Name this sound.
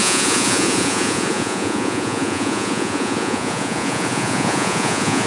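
ocean waves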